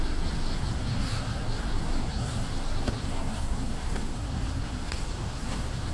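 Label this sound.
ambience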